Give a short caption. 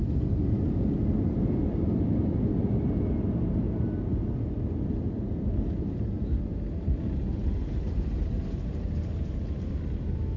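Cabin rumble of an Airbus A321-211 jetliner rolling down the runway after touchdown, with engine and wheel noise as it decelerates.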